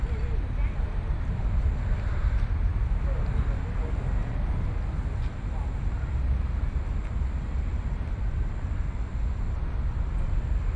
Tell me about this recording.
Sitting on the beach, Sound of the waves, People walking, Near the temple of sound, The distant sound of fireworks, Binaural recordings, Zoom H4n+ Soundman OKM II ( SoundMap2014016 -25)